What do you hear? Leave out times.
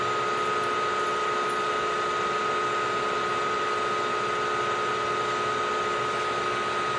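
Benchtop milling machine's spindle running steadily with a constant whine, a drill-chuck tool working a hole in a metal block.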